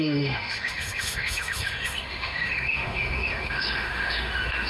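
Birds chirping, with faint insect buzz; near the end a run of short falling chirps repeats about twice a second.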